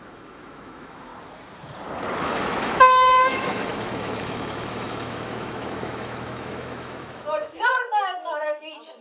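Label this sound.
car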